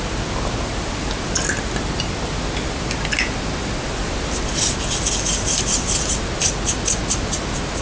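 A thin stick stirring paint in a small metal enamel paint tin, clicking and scraping against the tin in a quick run of light ticks through the second half. A few single light clicks come earlier.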